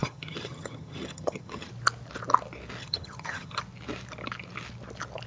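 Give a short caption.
Close-up eating sounds: biting and crunching wafer ice cream cones topped with soft serve, and chewing, with scattered small wet mouth clicks.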